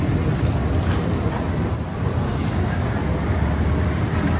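A steady low roar, with a couple of faint, brief metallic squeaks about one and a half seconds in as a large metal ladle scrapes the rim of a big aluminium cooking pot while scooping boiled chickpeas.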